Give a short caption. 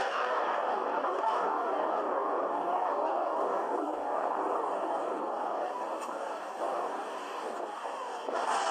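Thunder heard through a phone's microphone.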